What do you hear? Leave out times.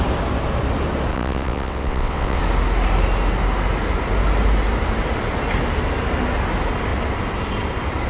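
Diesel city buses running at a bus station, a steady low engine rumble as they idle and move.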